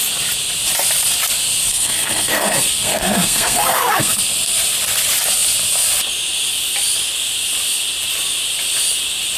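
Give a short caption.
Steady high-pitched chorus of rainforest insects.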